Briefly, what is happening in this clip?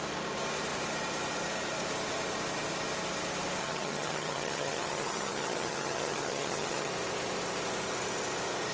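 Cummins 100 kW natural gas generator set's Ford WSG-1068 V10 engine running steadily at its governed 1800 rpm, under a load of about 98 kW from a load bank.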